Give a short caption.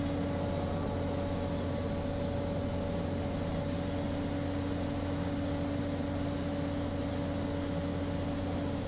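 Engine and blower fan of a wide-area mist-blower crop sprayer running steadily at working speed while blasting pesticide mist.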